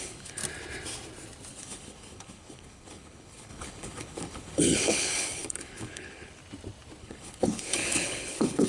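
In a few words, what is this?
hand tool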